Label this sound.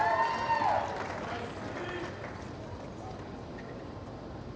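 voices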